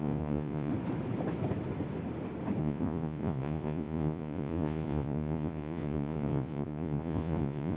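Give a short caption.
Sri Lankan Railways rail car T1 515 running along the track, heard from beside its window: a steady noise of wheels on rail with a few faint clicks.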